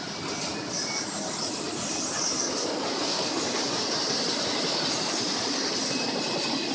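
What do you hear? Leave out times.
Double-stack intermodal freight cars rolling past, a steady rumble and rattle of steel wheels on rail.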